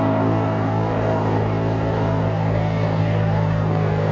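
2007 Honda Civic Si's K20Z3 inline-four idling steadily, heard right at the tailpipe of its newly fitted aftermarket exhaust.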